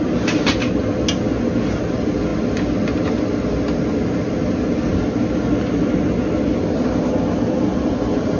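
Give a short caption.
Steady mechanical hum with a few sharp clicks.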